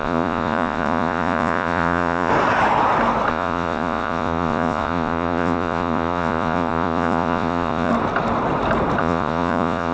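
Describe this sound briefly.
Road traffic: motor vehicles passing one after another, with about four swells in level, over steady road noise and a low steady hum.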